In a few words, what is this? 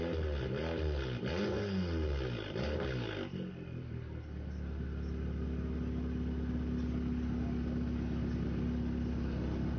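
car exhaust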